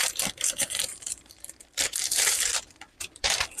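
Sheets of paper and cardstock handled and slid across a table: short bursts of rustling and scraping with brief quiet gaps between.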